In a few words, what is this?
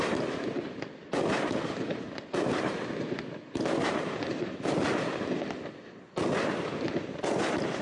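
fireworks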